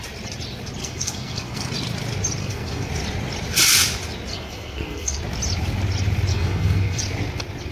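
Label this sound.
ambience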